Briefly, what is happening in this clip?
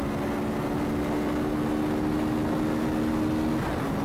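Kawasaki Z650RS's 649 cc parallel-twin engine under hard acceleration, heard from on the bike.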